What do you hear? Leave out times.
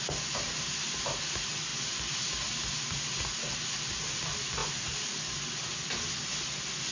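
Food sizzling as it is stir-fried in a hot pan.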